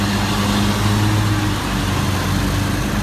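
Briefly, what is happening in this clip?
Scag Cheetah zero-turn mower with a 34-horsepower engine running steadily while cutting grass, a steady high whine over the low engine note.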